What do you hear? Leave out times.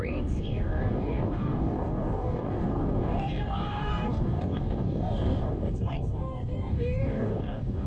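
Steady, loud wind rush buffeting the camera's microphone during a tandem paraglider flight.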